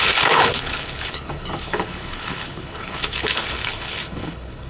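Plastic bags rustling and crinkling as ingredients are moved around on a kitchen counter, with a louder rustle about half a second in and a couple of light knocks later.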